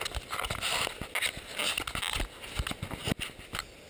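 Handling noise from a GoPro action camera in its plastic housing being fitted and adjusted by hand: irregular clicks, knocks and rubbing, with one sharp knock about three seconds in.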